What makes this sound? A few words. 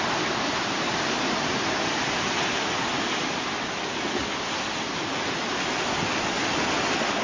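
ambient noise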